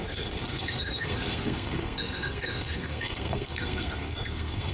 Unnamed Road, Les Monts d'Aunay, France - Goats and bell on the Montpinçon
Peaceful weather on the highest point of Calvados
ORTF
Tascam DR100MK3
Lom Usi Pro.